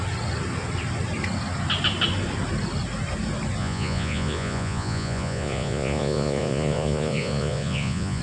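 Birds chirping in short calls every second or two over a steady insect buzz and a low hum. A faint droning tone comes in about five and a half seconds in and fades away about two seconds later.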